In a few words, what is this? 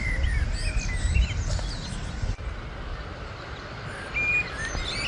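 bird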